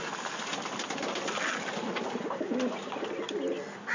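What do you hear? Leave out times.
Caged pigeons cooing, over a run of small clicks and taps of dried and soaked pulses being put into a plastic feeder and picked at.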